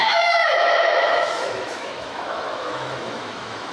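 A boy's loud, high-pitched karate kiai shout right at the start, held for about a second and then fading.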